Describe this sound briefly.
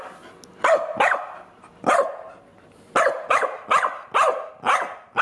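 Several dogs barking angrily one after another: sharp, loud barks coming singly and in quick runs of two to four, with short pauses between runs.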